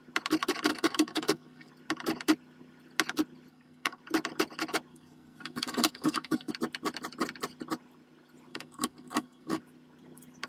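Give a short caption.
Spokeshave cutting walnut in repeated short shaving strokes, coming in quick scraping bursts with short pauses between.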